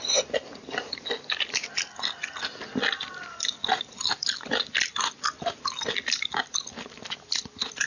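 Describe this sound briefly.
Biting into and chewing raw rabbit-ear (prickly pear) cactus pad: repeated crisp, crackly crunches and wet chewing.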